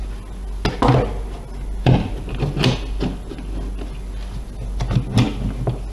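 Plastic one-handed bar clamps being handled on a workbench and tightened onto glued wooden strips: a series of sharp clicks and knocks at irregular intervals.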